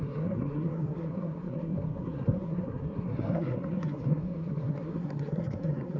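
Longboard wheels rolling over asphalt: a steady low rumble, close-up, with a few small knocks along the way.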